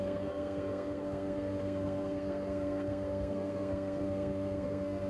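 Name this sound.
motorboat engine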